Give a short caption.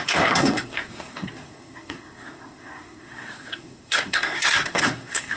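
Metal hand tools clicking and clinking during work on a motorcycle engine.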